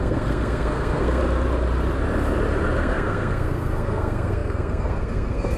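Motorcycle riding along in traffic: a steady low rumble of engine and wind buffeting on an action-camera microphone, with road noise from surrounding trucks and cars.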